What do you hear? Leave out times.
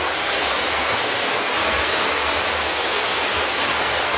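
Hot-spring stream rushing over rocks in a small cascade.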